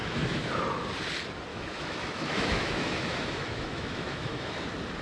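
Sea waves washing against the rocks, rising and falling with each surge, with wind buffeting the microphone.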